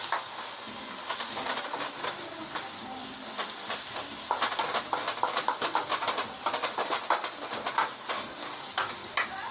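Callaloo, smoked turkey and shrimp sizzling in a hot pan while a wooden spatula stirs and scrapes through them. The scraping and clatter of the spatula comes thick and fast from about halfway through.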